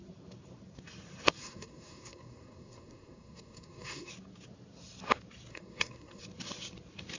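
Sheets of paper handled on a wooden tabletop: faint rustling and sliding of paper, with three sharp clicks, the first about a second in and two more close together past the middle.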